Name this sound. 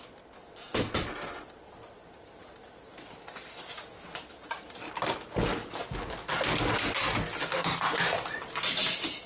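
handling noise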